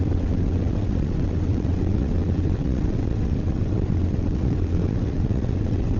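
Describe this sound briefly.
Harley-Davidson Low Rider S's Milwaukee-Eight 117 V-twin running steadily at highway cruising speed, its pitch and level unchanging, with wind rushing over a helmet-mounted microphone.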